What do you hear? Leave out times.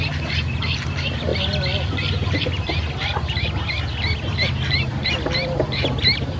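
A group of ducklings peeping continuously, many short high chirps overlapping in quick succession, over a steady low rumble.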